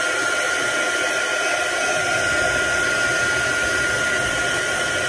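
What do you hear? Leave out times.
Embossing heat gun blowing steadily with a fan whine, melting embossing powder.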